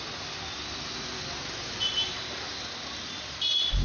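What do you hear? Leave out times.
Diesel dump truck's engine running steadily, with two short high beeps.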